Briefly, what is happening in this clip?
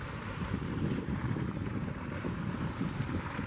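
Wake waves from a passing river cruise ship washing in and breaking along a gravel bank, with wind buffeting the microphone.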